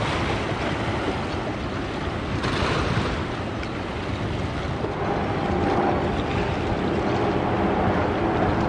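Outdoor riverside ambience with wind buffeting the microphone. A steady mechanical hum joins about halfway through.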